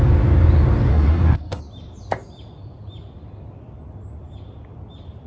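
A steady rushing noise that cuts off abruptly about one and a half seconds in, followed by two sharp hand claps about half a second apart: the two claps of Shinto shrine worship. A small bird then chirps faintly and repeatedly, a short call about twice a second.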